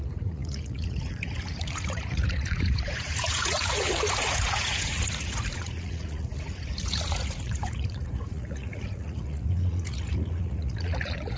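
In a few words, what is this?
waves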